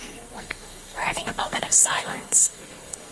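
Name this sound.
whisper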